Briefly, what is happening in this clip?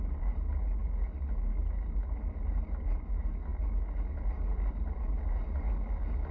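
Wind buffeting the microphone of a bike-mounted camera while riding at speed: a loud, steady, deep rumble with road noise underneath.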